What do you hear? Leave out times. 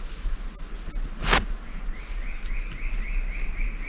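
Steady high-pitched drone of tropical forest insects.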